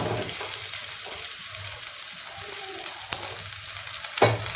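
Spinach paratha frying in ghee on a hot pan: a steady sizzling hiss with small crackles, and two sharp clicks in the second half.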